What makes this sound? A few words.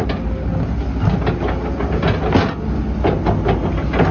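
excavator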